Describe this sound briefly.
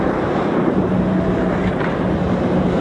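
Motorboat engine running steadily at speed, under a rush of water and wind on the microphone.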